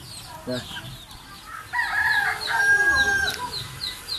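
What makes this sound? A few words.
rooster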